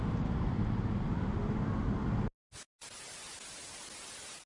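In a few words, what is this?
static sound effect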